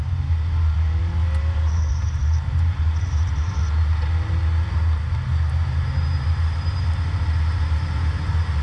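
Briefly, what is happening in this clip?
Vehicle engine and road noise heard from inside the cabin.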